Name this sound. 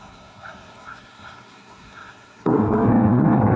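thunder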